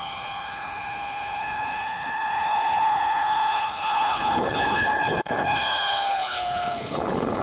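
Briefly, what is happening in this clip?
Fighter jet flying past: a high engine whine that slowly climbs in pitch.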